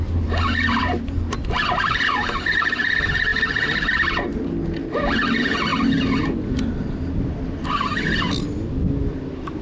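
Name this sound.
fishing reel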